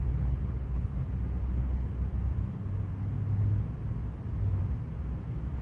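Steady low background rumble, a pause with no voice in it.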